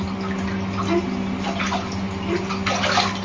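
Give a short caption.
Water splashing and sloshing in a plastic baby bath as a baby is washed by hand, in small irregular splashes.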